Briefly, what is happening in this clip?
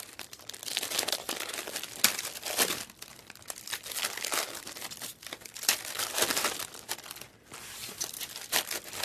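Foil wrappers of Bowman Chrome trading-card packs crinkling and tearing as packs are ripped open one after another, in irregular bursts with brief pauses.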